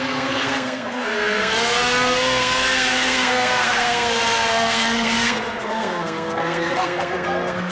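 Car engine held at high revs on a drag strip start line, then launching and accelerating hard with the pitch dipping and climbing again about a second in. The loud part cuts off sharply about five seconds in, leaving a quieter steady engine sound.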